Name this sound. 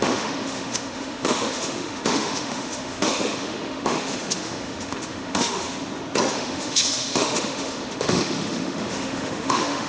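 tennis ball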